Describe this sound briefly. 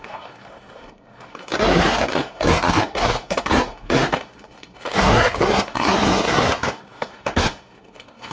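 Packing tape and bubble wrap being pulled and torn off a package by hand.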